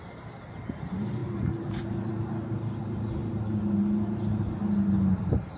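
A low, steady engine hum with an unchanging pitch that sets in about a second in, holds for roughly four seconds, then cuts off shortly before the end.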